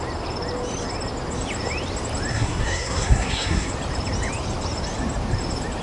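Woodland ambience: birds calling in short chirps that rise and fall, with a faint high trill of rapid, even pulses over a steady low rumble.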